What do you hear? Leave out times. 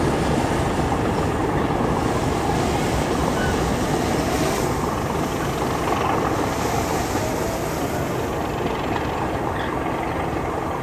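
Heritage diesel locomotive and its train running along the line, the sound fading steadily as it moves away.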